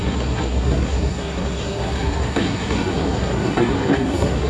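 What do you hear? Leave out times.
WDP4D diesel locomotive passing close under load, its engine running loud with a high steady whine, while it pulls a passenger train up a banked ghat gradient.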